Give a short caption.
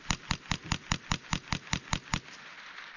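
Rifle shots.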